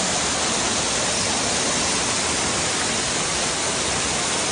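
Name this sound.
stream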